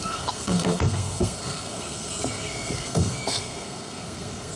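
A handful of short knocks and thumps, several in the first second and a half and two more after about three seconds, with a few faint high squeaks in between.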